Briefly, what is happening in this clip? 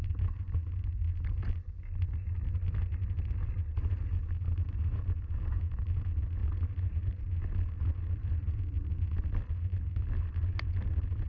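Mountain bike riding a dirt and leaf-strewn forest trail: wind rumbles on the bike-mounted camera's microphone over tyre and trail noise, with a few sharp knocks from the bike.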